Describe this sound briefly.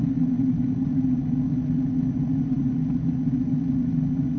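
Airbus A330-200 cabin noise in flight: the steady low drone of the jet engines and airflow heard from a window seat over the wing.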